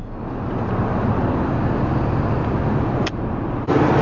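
Steady road noise inside a car's cabin, ended by a sharp click a little over three seconds in.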